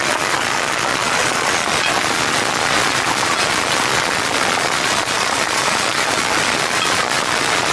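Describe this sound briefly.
Heavy rain falling steadily, with scattered sharp ticks of drops or utensils through it.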